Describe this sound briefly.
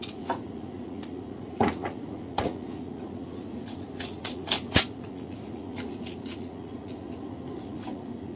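Boning knife clicking against bone and the plastic cutting board as a hind leg of meat is deboned: scattered sharp clicks.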